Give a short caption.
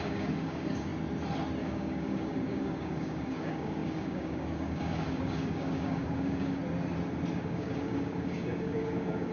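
Interior of a moving city bus: the engine and drivetrain hum steadily in several tones over road rumble, with occasional faint rattles.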